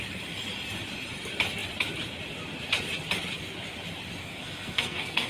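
Freight train of oil tank wagons rolling past: a steady rumble of wheels on rail, with sharp clicks in pairs as each wagon's wheels cross the rail joints, every second or two.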